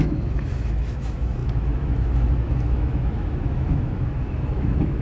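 A sharp metallic knock at the very start as the cast-iron brake drum is pushed onto the truck's wheel hub, followed by a few faint clicks as it is worked into place, over a steady low vehicle-like rumble.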